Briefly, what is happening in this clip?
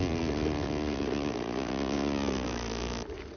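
Motorcycle engine running, its pitch sinking slowly.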